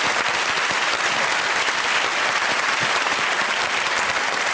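Studio audience applauding, dense and steady.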